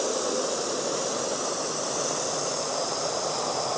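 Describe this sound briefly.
Water from an outdoor hose spigot running full into a plastic wash bucket as it fills, a steady rushing splash.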